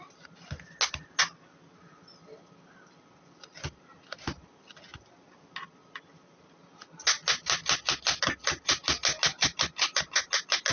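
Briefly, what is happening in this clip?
Kitchen knife cutting carrot on a plastic chopping board: a few separate slicing taps.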